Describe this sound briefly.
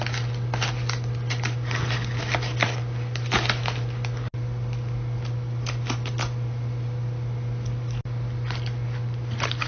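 Paper dragon puppets snapping their jaws shut: sharp papery clicks in quick runs, over a steady low hum.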